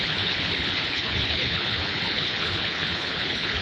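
Steady rush of a swollen river in flood, its muddy water surging past and over a low footbridge, mixed with heavy rain.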